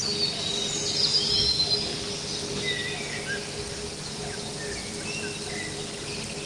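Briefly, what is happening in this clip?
Dawn chorus of several songbirds singing together: quick chirps and trills overlapping, busiest in two spells.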